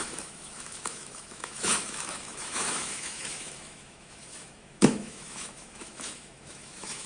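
Bubble-wrap packaging around a boxed microphone set rustling and crinkling as it is handled, with scattered small clicks. A single sharp knock about four and a half seconds in is the loudest sound.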